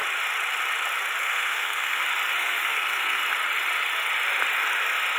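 Steady, even hiss of background noise with no pitch or distinct events, growing slightly louder.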